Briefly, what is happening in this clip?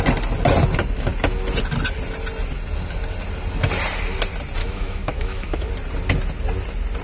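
Plastic dashboard trim and wiring connectors being handled and pressed into place under a BMW 135i's dashboard: scattered clicks and knocks over a steady low hum.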